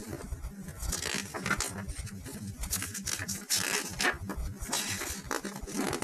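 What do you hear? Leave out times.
Pages of a thin paper instruction booklet being turned by hand: irregular crisp rustles and flicks of paper.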